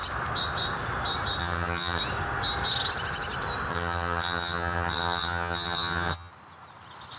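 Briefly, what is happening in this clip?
Great tit singing: short high notes repeated in quick phrases, over a steady hiss.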